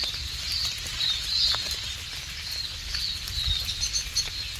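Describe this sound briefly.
Small birds chirping and twittering without a break, many short high calls overlapping, with scattered sharp ticks of rain drips and a low steady rumble underneath.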